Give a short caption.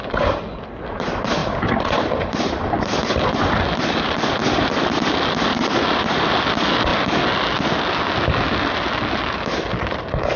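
Aerial firework shells bursting in a professional display: many sharp bangs in quick succession, with crackling stars filling the gaps between them.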